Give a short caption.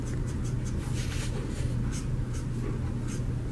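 Spectrum Noir alcohol marker stroking across coloring-book paper: faint, repeated scratchy strokes.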